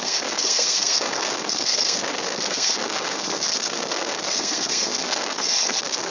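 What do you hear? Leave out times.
Wind rushing over the microphone at the open window of a fast-running passenger train, over the steady running noise of the coach.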